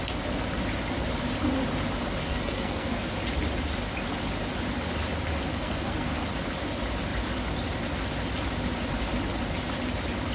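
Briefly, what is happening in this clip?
Steady rain falling, an even hiss with a few faint ticks of drops, over a low, uneven rumble.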